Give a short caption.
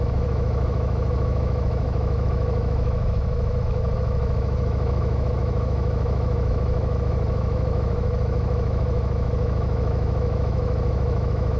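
Motorcycle engine idling steadily at a stop.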